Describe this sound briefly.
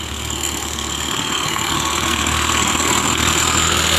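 Motor vehicles passing close by on a street, one after another. Engine and tyre noise swell and fade.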